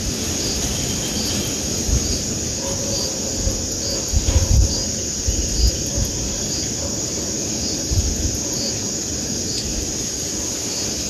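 Night insect chorus: a steady high-pitched trill, with a short chirp repeating about once a second. A few brief low thumps on the microphone are the loudest sounds.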